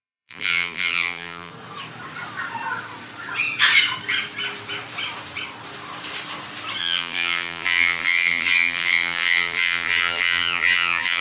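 Small puppy giving high-pitched, squeaky yips. They start in a few scattered calls, then become a fast run of about four a second from about seven seconds in.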